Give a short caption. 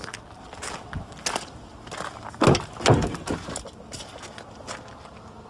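Rear door of a 2005 Ford Expedition being opened by hand.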